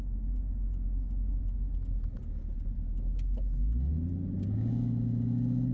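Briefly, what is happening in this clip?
Ford 4.6-litre V8 of a 2001 Mustang GT running on an exhaust with the cat-back section deleted (no mufflers or resonators), heard from inside the cabin.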